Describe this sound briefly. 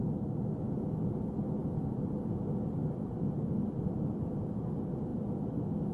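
Jet airliner cabin noise on landing approach with the flaps extended: a steady rush of engines and airflow heard from a window seat.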